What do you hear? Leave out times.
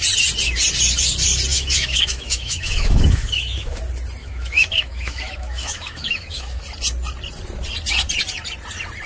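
Budgerigars chirping and chattering in quick, high-pitched runs.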